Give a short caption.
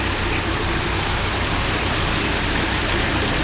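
Water rushing steadily into a canal lock chamber as it fills, with a narrowboat's diesel engine idling low underneath.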